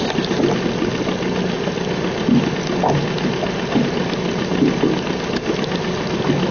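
Small waves lapping and splashing irregularly against the hull of a small boat, with a faint steady hum underneath.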